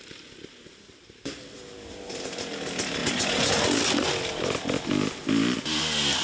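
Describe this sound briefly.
Enduro dirt bike engines revving hard on a forest climb.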